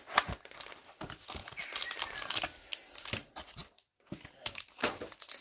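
A cardboard trading-card box opened by hand and its foil-wrapped pack lifted out and handled: crinkling and rustling with scattered sharp clicks and taps.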